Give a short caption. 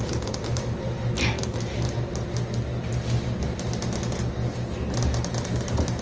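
Chihuahua puppies' claws clicking and tapping on a ceramic tile floor as they walk and play, a run of light, irregular clicks over a steady low hum.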